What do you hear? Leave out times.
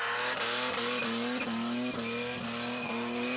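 Supercharged Ford Falcon doing a burnout: the engine is held at high revs while the rear tyres spin and squeal.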